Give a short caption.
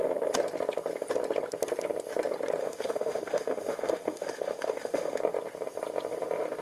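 Coffee maker heating water.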